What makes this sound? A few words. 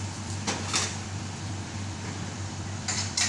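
pans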